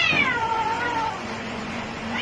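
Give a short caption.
Cats yowling at each other as in a fight: about five long, wavering yowls that rise and fall in pitch, one after another.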